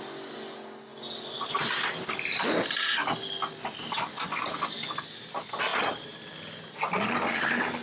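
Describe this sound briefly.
Small electric motor and gears of a radio-controlled toy Jeep whining, rising and falling in pitch as it crawls.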